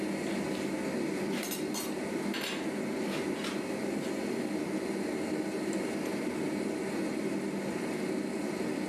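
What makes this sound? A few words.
gas forge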